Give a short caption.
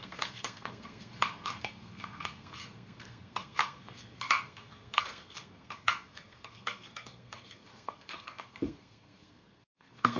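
A metal spoon clicking and scraping against plastic bowls as chopped coriander is spooned and tipped into bhel puri and stirred in, with the crisp rustle of the puffed-rice mix. The small clicks come irregularly.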